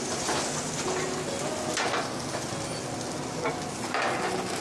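Roasting lamb sizzling steadily in a Denizli kebab oven, with a few sharp clatters of handling at the oven mouth. The loudest clatters come about two seconds in and just after four seconds.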